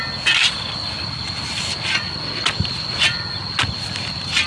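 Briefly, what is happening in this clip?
Steel shovel blade striking and cutting into dry, stony soil to dig up a dahlia clump.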